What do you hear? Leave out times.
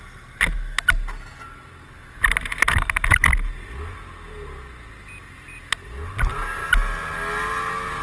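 Snowmobile engine running while riding over a bumpy snow trail, its pitch wavering up and down with the throttle. Frequent sharp clicks and knocks come from the machine jolting over bumps.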